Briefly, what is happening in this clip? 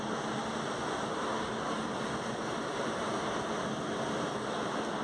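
Metro train pulling into an underground station and running along the platform.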